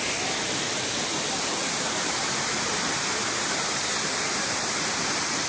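A tall waterfall pouring down onto rocks: a loud, steady rush of falling water and spray.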